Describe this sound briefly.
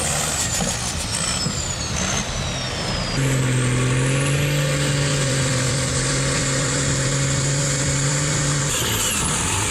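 Tractor diesel engines running hard at high revs under heavy pulling load, in a tractor tug-of-war.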